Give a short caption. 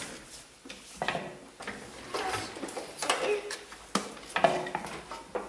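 Washing up at a stainless-steel kitchen sink: dishes and utensils clattering and knocking again and again, with a dish brush scrubbing a wooden cutting board under the running tap.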